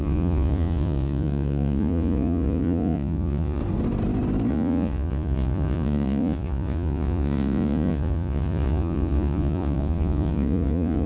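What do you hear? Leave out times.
KTM 250 EXC enduro dirt bike engine, heard close from on the bike, revving up and down continuously as it is ridden along a twisting trail.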